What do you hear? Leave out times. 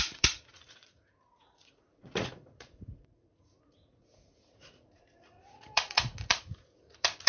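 Plastic toy guns being cocked and fired.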